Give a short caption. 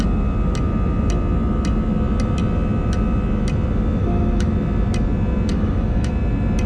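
Airbus A319's turbofan engines running with a steady rumble and whine, heard inside the cabin.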